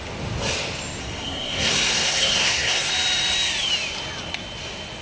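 Electric drill running in two bursts of about a second each: the pitch drops through the first, then jumps back up, holds steady and winds down as the trigger is released.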